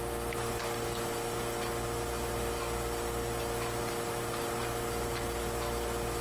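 Steady electrical hum with a few faint scattered ticks.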